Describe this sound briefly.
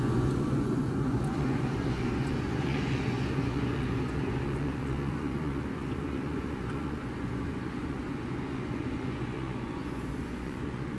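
GP40PH-2B diesel-electric locomotive's engine running as the train moves off, its low drone fading steadily.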